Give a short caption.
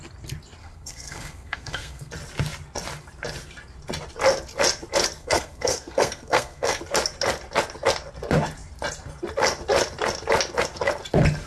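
Julienned Korean radish being tossed by hand with salt in a stainless steel bowl to wilt it.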